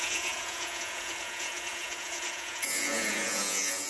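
Milwaukee cordless angle grinder spinning up with a rising high whine and running steadily, then biting into the steel tubing of an IBC tote cage about two and a half seconds in, where a lower grinding tone joins the whine.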